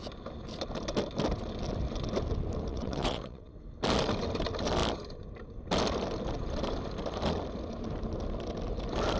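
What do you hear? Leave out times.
Mountain bike riding a dirt trail, heard from a handlebar-mounted camera: a steady loud rumble of wind on the microphone and tyres on dirt, with rattling and knocks from the bike over bumps. Several times the noise dips briefly and comes back with a sudden loud jolt.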